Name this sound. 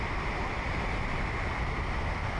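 wind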